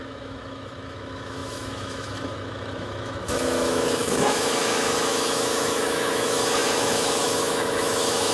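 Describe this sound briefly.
Gas-engine pressure washer.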